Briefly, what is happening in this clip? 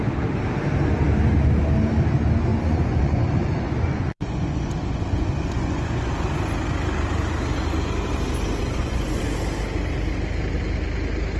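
City street traffic.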